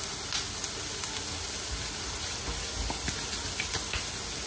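Diced onion, carrots and celery sizzling steadily in oil and butter in a cast-iron skillet. A sharp click about half a second in, and a fainter one near the end.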